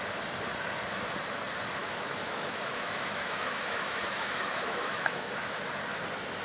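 Pressure-washer lance spraying a steady hissing jet of water onto overalls hung on a plastic tank. A single short click a little past halfway.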